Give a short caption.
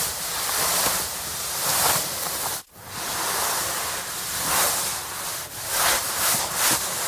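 A wet cloth wiped back and forth across a wooden tabletop: a continuous rubbing made of repeated strokes.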